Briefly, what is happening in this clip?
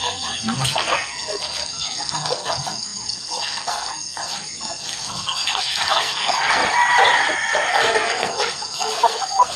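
A flock of caged point-of-lay hens clucking and calling on and off.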